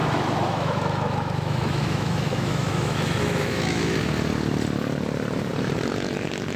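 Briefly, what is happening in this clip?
Small vehicle engine running steadily at cruising speed, a continuous low drone with road and wind noise over it.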